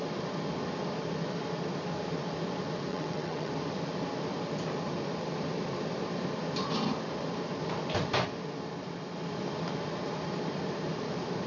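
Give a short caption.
A steady rushing noise at the kitchen sink, with a few sharp clinks and knocks of dishes being washed.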